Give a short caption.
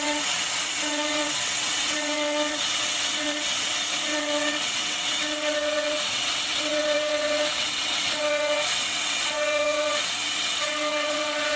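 CNC router spindle running as its bit carves a relief pattern into a wooden board. It makes a steady whine over a constant cutting hiss, and the whine breaks off and comes back in short stretches as the bit moves through the cut.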